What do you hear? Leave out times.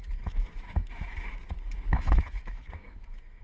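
Mountain bike descending a rough dirt trail at speed: a dense run of sharp knocks and rattles from the bike jolting over bumps, over a steady low rumble of wind buffeting the camera microphone.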